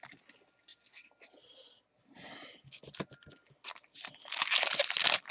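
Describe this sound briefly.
Foil trading-card pack wrapper crinkling and tearing in irregular bursts, with stiff plastic card holders being handled.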